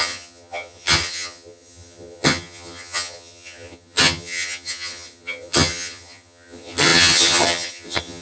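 Pickaxe striking compacted earth and rubble, a sharp impact about every second and a half as clods and stones break loose. About seven seconds in comes a longer stretch of loose dirt and stones scraping and tumbling.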